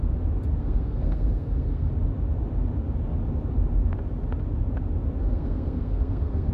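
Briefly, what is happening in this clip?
Steady low rumble of a car driving at about 45 mph, heard from inside the cabin, with a few faint ticks scattered through it.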